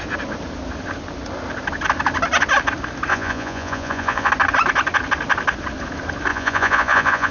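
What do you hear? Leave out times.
Cotton swab scrubbing over the bare key site of a MacBook Pro butterfly keyboard, cleaning the switch area.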